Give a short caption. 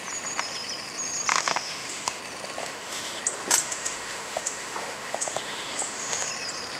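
Small birds chirping and calling faintly, many short high notes scattered throughout, with occasional sharp clicks.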